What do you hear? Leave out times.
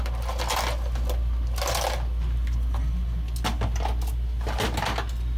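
Small hard tools clattering and clicking in several short bursts, from rummaging through tools on a workbench, over a steady low hum.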